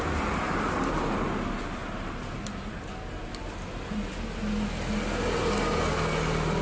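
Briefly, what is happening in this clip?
A motor vehicle's engine running in the background, a low hum that swells and fades a little, with a few faint clicks.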